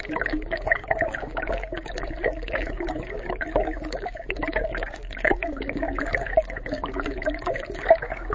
Vyžuonos, Lithuania, wooden remains
Handmade "stick" contact microphone on the wooden remains of abandoned watermill